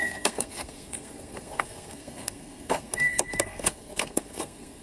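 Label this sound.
computer parts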